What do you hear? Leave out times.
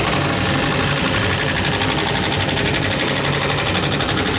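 Industrial laser system raster-engraving a chalkboard panel: a steady low machine hum.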